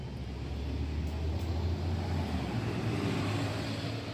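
City bus driving past close by, its engine running with a low drone that grows loudest about one and a half seconds in, then moves to a slightly higher, rising note about two and a half seconds in as it accelerates away.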